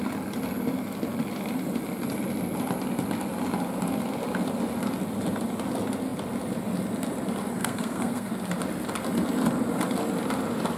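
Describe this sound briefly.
Model railway trains running on the track: small electric locomotive motors humming and wheels rumbling with light clicks over the rail.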